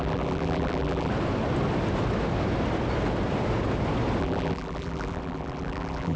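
Steady rush of fast river current mixed with wind buffeting the microphone. About four and a half seconds in it cuts abruptly to a quieter stretch of the same noise, with one short louder sound near the end.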